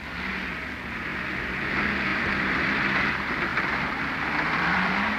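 Motor vehicle engine running, its pitch slowly rising and falling, with a rushing hiss over it that grows louder through the middle.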